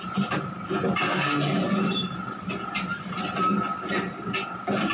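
Film soundtrack playing on a television and picked up through the room: irregular knocks and scraping sounds over a steady thin tone, with a louder noisy rush about a second in.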